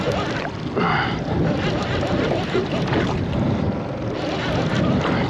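Wind on the microphone and water slapping against a small fishing boat at sea, with a brief sharper sound about a second in.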